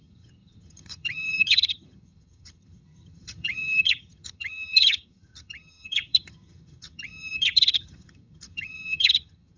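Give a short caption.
Caged prenjak calling over and over in long repeated sequence.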